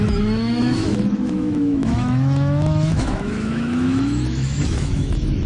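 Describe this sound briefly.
A car engine revving hard and accelerating through the gears: the pitch climbs, drops at each shift, and climbs again several times over a steady low rumble.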